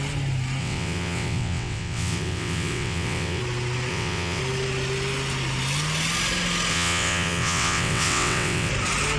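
Engine of a heavy log-laden six-wheel truck pulling through deep mud, holding a steady note that sags briefly about one and a half seconds in, then rises and wavers from about five and a half seconds in as it works harder under load.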